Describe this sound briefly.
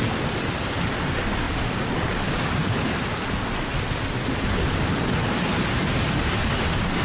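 Wind blowing.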